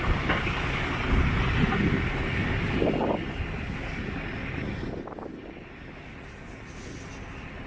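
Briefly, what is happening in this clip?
Outdoor ambience: wind buffeting the microphone in irregular gusts over a steady low rush.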